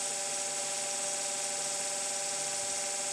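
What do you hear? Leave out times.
DGSI CC-300 concrete compression machine running as it loads a concrete cube.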